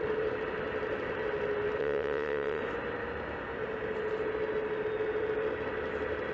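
Steady whine of a Wedico CAT 345D LME RC excavator's hydraulic pump as the boom moves, dipping slightly in pitch twice.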